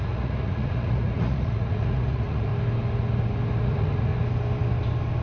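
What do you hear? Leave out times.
Volvo B9TL double-decker bus with a Voith automatic gearbox, heard from inside on the lower deck while it drives. Its six-cylinder diesel gives a steady low drone, with faint whines that rise and fall over it.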